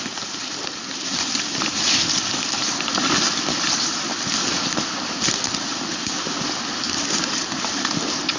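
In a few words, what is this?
footsteps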